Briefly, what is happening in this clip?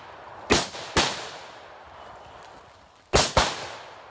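Rifle shots from an AR-style carbine: about a dozen sharp shots fired singly and in quick pairs, each with a short echo.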